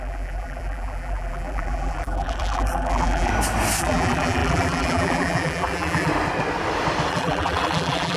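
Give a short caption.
WDP 4D diesel locomotive approaching and passing with a passenger train.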